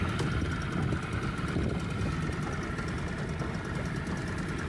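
Modified Tohatsu 5 hp two-stroke outboard, ported with a high-compression head, idling steadily and smoothly.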